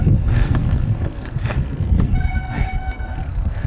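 Mountain bike riding down a dirt singletrack: a steady low rumble of tyres and wind on the camera, with sharp knocks and rattles from bumps in the trail. A short high squeal sounds twice, at the start and again midway.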